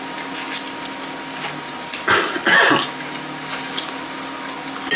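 A man coughs twice in quick succession about two seconds in, the second cough louder and longer, his throat caught by the chilli burn of very spicy instant noodles.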